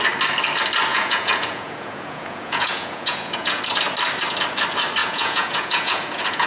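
Rapid small metallic clicks and rattles as a short bolt is fitted by hand into a treadmill's steel frame, in two runs with a short pause about one and a half seconds in.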